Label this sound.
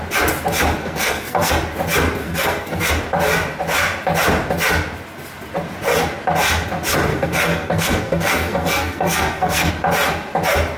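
wood shaping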